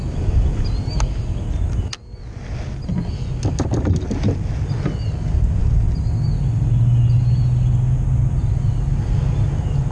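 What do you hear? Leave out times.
Hull and water sounds from a Pelican Bass Raider 10e fishing kayak while a bass is played on a bent rod.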